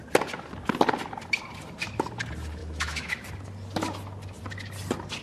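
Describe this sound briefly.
Tennis rally on a hard court: a string of sharp hits of the racket on the ball and ball bounces, with shoe squeaks and scuffing footsteps in between.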